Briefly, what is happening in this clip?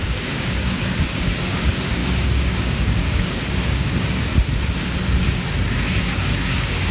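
Wind buffeting the microphone over a steady rushing hiss.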